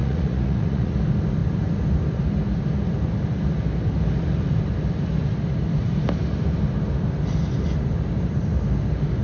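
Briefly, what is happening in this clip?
Steady low rumble of engine and airflow noise inside the cabin of an Embraer ERJ-175 jet airliner, whose two GE CF34 turbofans are under the wings, as it descends on approach to land.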